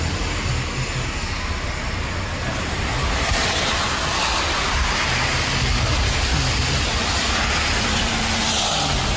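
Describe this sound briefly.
Outdoor vehicle noise: a steady low rumble.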